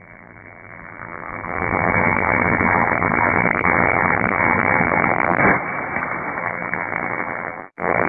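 Beef cubes and onions sizzling in a frying pan, the sizzle swelling to a loud steady hiss about one and a half seconds in as the glass lid comes off. It drops back a little, cuts out for a moment near the end, and returns as a brighter hiss.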